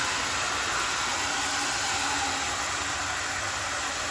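Water running into a wash bucket holding car-wash soap, a steady rushing hiss as the bucket fills.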